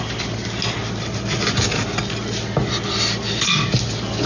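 Kitchen knife scraping and tapping on a wooden cutting board while a raw muksun fillet is trimmed and cleaned: a few short scrapes, the loudest about three and a half seconds in.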